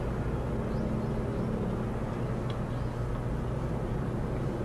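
Steady low mechanical hum, even throughout, with a few faint, brief high chirps over it.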